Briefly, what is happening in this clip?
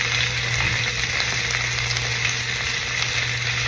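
Sliced bitter melon sizzling in hot oil in a frying pan with onion and garlic while it is tossed with tongs.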